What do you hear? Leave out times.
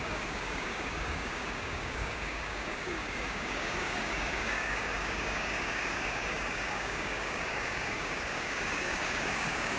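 Small sea waves breaking and washing up the sand at the shoreline: a steady, even rush of surf.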